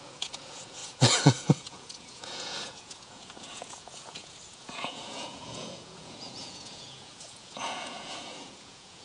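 A man laughing: three quick, short chuckles about a second in, with only faint, soft sounds after them.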